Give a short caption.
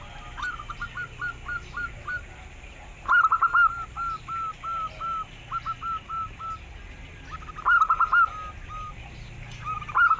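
Zebra dove (perkutut) cooing.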